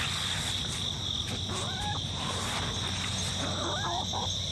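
Steady, high-pitched chorus of insects, with a couple of faint, soft chicken calls about two and four seconds in.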